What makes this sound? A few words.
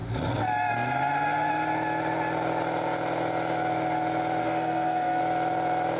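car burnout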